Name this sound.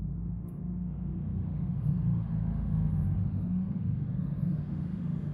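rumble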